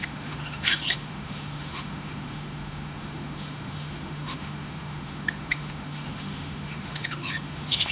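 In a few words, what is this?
finch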